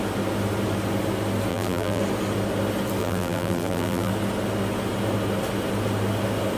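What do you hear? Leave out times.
Steady low electric hum.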